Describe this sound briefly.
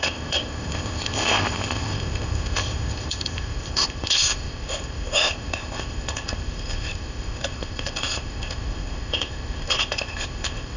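Metal camp cookware clinking and tapping.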